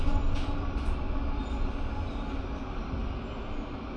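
Low, steady rumble of a Class 450 diesel multiple unit's engine as the train shunts, fading gradually.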